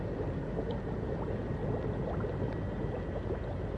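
Underwater bubbling and gurgling over a steady low rumble, with many small quick bubbles rising throughout.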